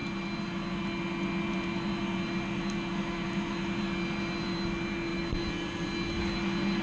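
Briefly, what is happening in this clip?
Gas forge burner running with a steady hum, which fades and returns as the smith moves to and from the forge, with a few scattered metal clinks.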